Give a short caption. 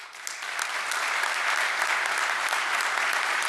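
Audience applauding.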